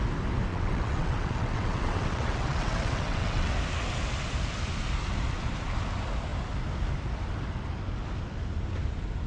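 Surf washing onto a beach, a steady rushing hiss that swells around the middle, with wind rumbling on the microphone.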